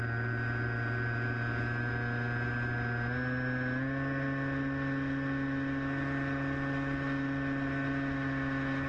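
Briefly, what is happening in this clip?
Skywalker 1680 FPV plane's electric motor and propeller running steadily in flight, over a constant rush of air noise.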